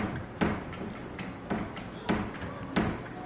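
White baby gate knocking and rattling in a rough rhythm, about two knocks a second, as a toddler holding its bars bounces against it.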